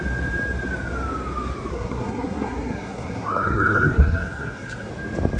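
A siren wailing: one tone that rises, holds, slides slowly down, then sweeps back up about three seconds in and holds again.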